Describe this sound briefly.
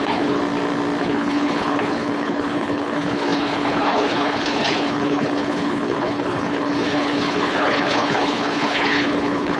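Steady low electrical hum with an even hiss under it, the background noise of an old videotape recording.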